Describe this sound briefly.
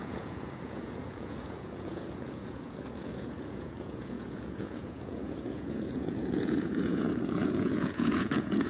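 City street traffic.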